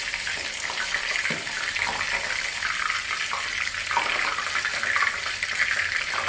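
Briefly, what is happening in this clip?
Hot oil bubbling and sizzling steadily around shell-on shrimp deep-frying in a pan, with a few faint crackles.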